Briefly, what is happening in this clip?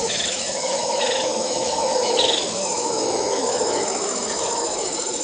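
Outdoor nature ambience: steady high-pitched insect chirring.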